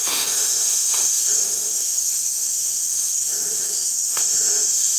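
Steady high-pitched buzzing chorus of night insects such as crickets, with a few faint clicks or knocks.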